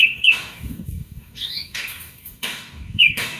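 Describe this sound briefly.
Caged cucak ijo (greater green leafbird) singing in bursts of quick trilled phrases and sharp chirps, with many sharp clicking notes between them.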